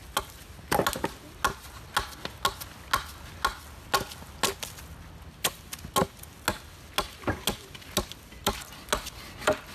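A blade chopping at a piece of wood: sharp strokes about two a second, with a short pause about halfway through.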